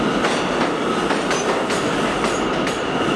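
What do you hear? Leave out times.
A New York City subway train of R179 cars running through an underground station, with a steady loud rumble of wheels on rail and clicking over the joints.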